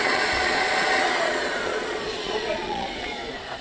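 Electric air pump inflating an inflatable deck, its motor running with a steady whine, then winding down from about a second in, its pitch falling as it slows.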